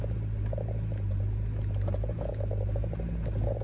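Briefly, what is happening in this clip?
Vehicle engine running under load as it climbs a rough dirt and rock track, with scattered sharp clicks and knocks from stones under the tyres.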